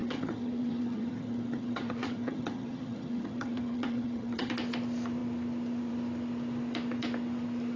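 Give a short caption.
Hands pressing a biscuit-crumb base down into a metal springform pan: scattered light clicks and taps in small clusters as fingers and nails work the crumbs and touch the tin. A steady low hum runs underneath.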